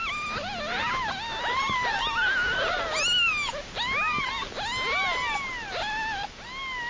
Kittens: The screeching of 3 week old kittens is very distinct. Real kittens can be heard here. It is high-pitched and a “close-up” of these sounds coming from these tiny creatures. By overlapping some of the screeching it creates the illusion of more kittens. A slight purr can be heard which comes from the mother. Recorded with the Zoom H6, Rode NTG.
animal, meowing, kitten, meow, kittens, cute, OWI, purr, cat